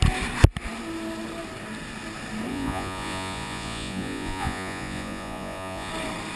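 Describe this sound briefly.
Jet ski engine running under throttle, its pitch rising and falling several times as the throttle changes, over the rush of water and spray.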